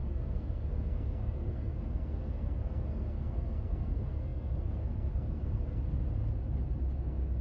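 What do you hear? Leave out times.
Trabant 601 driving, heard from inside the cabin: its two-stroke two-cylinder engine running steadily under road and tyre noise. The car has a rattle somewhere ('irgendwas klappert'), which the owner suspects may be a wheel bearing.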